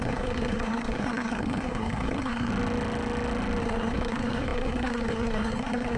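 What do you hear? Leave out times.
The motor of a radio-controlled model boat running steadily, picked up by the onboard camera, with a constant thin whine.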